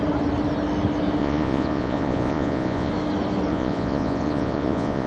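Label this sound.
airport ambience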